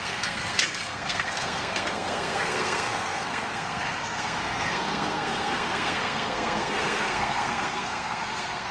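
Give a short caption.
Small engine on a horse-drawn forecart running steadily, with a few sharp metal clanks.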